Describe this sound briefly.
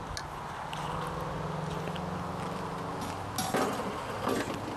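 A metal spoon clinks a few times against the side of a pot as mashed potatoes are stirred, over a steady low hum.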